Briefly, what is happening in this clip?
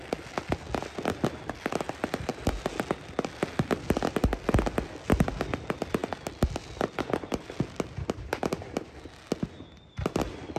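Fireworks display: a continuous barrage of shells bursting with sharp bangs and crackling.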